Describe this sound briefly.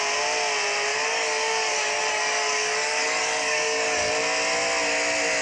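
Truck-pull puller's engine running loud at high revs as it drags a weight-transfer sled down the dirt track, held near one pitch that wavers a little.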